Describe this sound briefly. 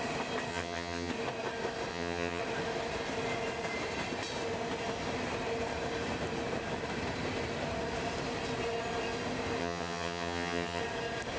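Empty steel coal hopper cars of a freight train rolling past at speed: a steady, loud rumble and rattle of wheels on rail, with a steady tone from the passing wheels over it.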